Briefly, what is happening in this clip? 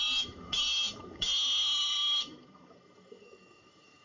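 Underwater sound through a camera housing.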